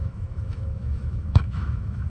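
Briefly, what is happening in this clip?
A volleyball being struck by hands in a rally.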